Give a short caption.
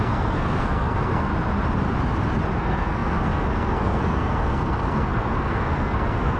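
Steady road and tyre noise of a car driving at motorway speed, an even rumble that neither rises nor falls.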